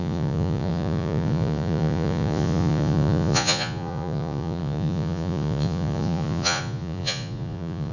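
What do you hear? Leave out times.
Kitchen dishes and a baking tray clinking as fish is laid in to soak in lemon juice.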